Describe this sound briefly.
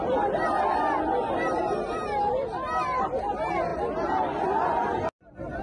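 Crowd of many voices talking and calling out at once.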